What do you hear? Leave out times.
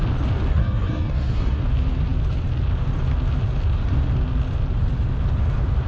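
Steady low rumble of wind buffeting the microphone while riding a bicycle.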